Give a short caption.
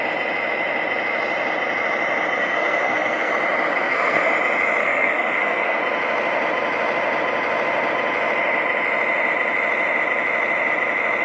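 The onboard sound system of an MTH O gauge ES44AC model locomotive playing a diesel engine idling. It is steady and continuous, with a high whine held over it.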